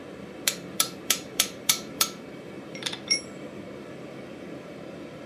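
Hammer striking a hand-held chisel six times, about three blows a second, each with a short metallic ring, as the chisel cuts decorative lines into a mild-steel bottle opener on the anvil. A moment later come a few lighter clinks as the steel chisel is laid down on the anvil face.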